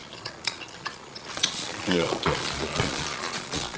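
Two people chewing jelly beans: a few small mouth clicks, then low murmured voice sounds from about two seconds in.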